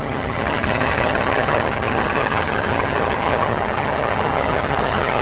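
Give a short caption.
Diesel-electric freight locomotives, NSW 48 class units, running past at close range.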